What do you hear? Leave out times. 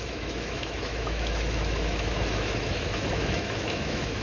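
Steady heavy rain falling on a tile roof and running off its edge, with a low rumble swelling and fading underneath.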